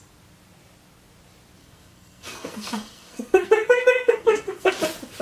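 A woman laughing and making vocal sounds muffled by an LED teeth-whitening mouthpiece held in her mouth, starting about two and a half seconds in after a quiet stretch.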